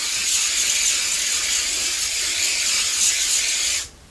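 Aerosol spray can releasing one long continuous hiss that stops suddenly about four seconds in.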